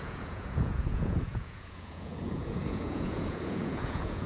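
Wind buffeting the microphone in gusts, loudest about a second in, over the steady wash of waves breaking on a shingle beach.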